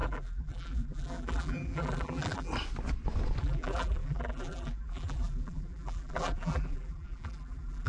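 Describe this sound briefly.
Microfiber towel rubbing and wiping over a car's plastic centre console and gear-shifter trim, with scattered small clicks and taps against the plastic.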